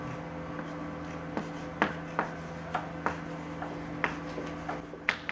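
Chalk writing on a blackboard: a string of irregular short taps and strokes, several in quick succession near the end.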